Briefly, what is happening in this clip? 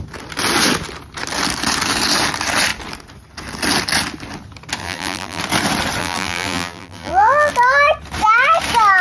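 Wrapping paper being torn and crumpled off a large gift box in repeated rustling, crackling bursts.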